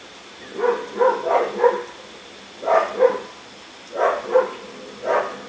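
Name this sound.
dog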